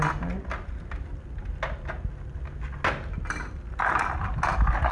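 A pencil scratching on a paper card pressed against a wall, writing a signature in short strokes. The scratching becomes denser and louder about four seconds in.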